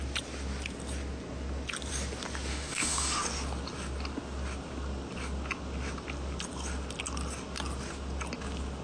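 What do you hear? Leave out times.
A person chewing a mouthful of fresh apple: crisp crunching and sharp little clicks.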